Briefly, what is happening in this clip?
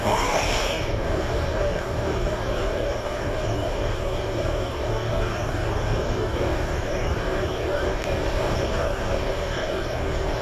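Motorcycle riding at road speed: a steady low rumble of engine and wind.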